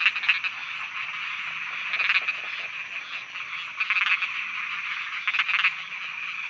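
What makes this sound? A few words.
frog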